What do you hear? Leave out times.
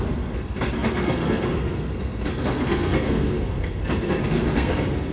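Freight train of aggregate hopper cars rolling past, steel wheels clacking over the rails in a steady repeating rhythm.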